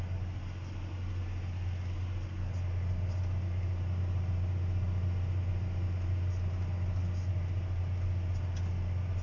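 John Deere 6R tractor engine running with a steady low drone, easing briefly near the end.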